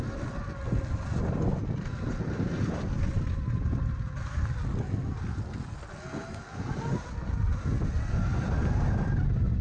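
Wind rumbling on the microphone while riding a Sur-Ron electric dirt bike, with the motor's faint whine rising and falling in pitch as the bike speeds up and slows.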